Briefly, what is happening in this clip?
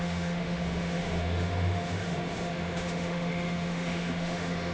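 A steady low hum runs throughout. Over it come faint, soft crunches of fingers crumbling and pressing into a heap of baking soda powder.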